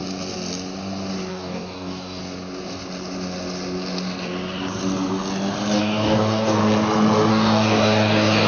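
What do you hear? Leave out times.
Cordless electric lawn mower running with its blade cutting grass.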